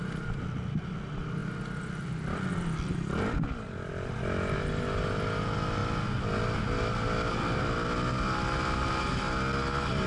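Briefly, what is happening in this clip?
A small Honda motorcycle's engine running while being ridden, its pitch rising and falling with the throttle and gear changes.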